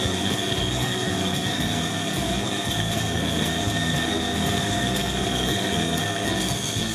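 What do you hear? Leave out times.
Fine-cut band saw running steadily: a constant high whine over a lower hum and a fluttering low rumble, as a small piece of wood is guided against the blade.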